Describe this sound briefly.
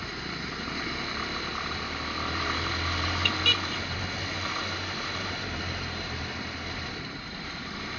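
Motorcycle ride in traffic: steady engine hum under road and wind noise.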